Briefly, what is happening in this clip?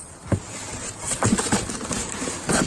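Cardboard box being opened and unpacked by hand: flaps and packing rustling and crinkling.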